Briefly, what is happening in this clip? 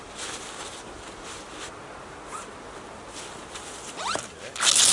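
Camping gear being packed: fabric rustling.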